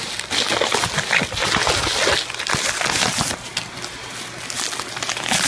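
Crinkling and rustling of a plastic bubble-lined mailer being handled, in irregular bursts.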